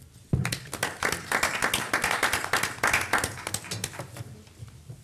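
Applause from a small group of people. It starts about half a second in and dies away after about four seconds.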